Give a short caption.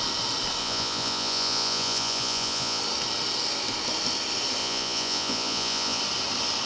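Shop vac running steadily with a high whine as it sucks soot out of a pellet stove.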